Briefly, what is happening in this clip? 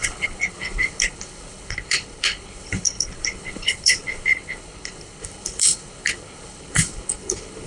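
Scattered small clicks and taps of a precision screwdriver and tiny screws against an opened smartphone's internal frame.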